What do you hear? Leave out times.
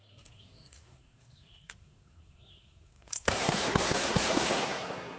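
AR-180 rifle firing.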